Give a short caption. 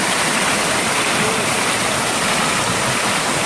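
Garden fountain jets splashing down into their pool.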